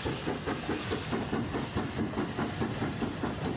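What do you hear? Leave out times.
Steam hissing steadily from a standing Great Western Saint class 4-6-0 steam locomotive.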